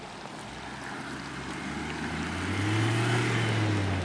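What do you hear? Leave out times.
A motor vehicle passing by.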